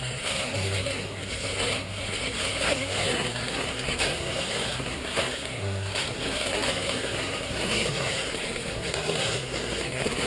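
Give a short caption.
Nylon parachute canopy fabric rustling as it is gathered and folded by hand, in uneven swells.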